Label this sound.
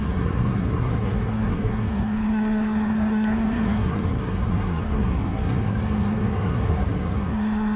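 paramotor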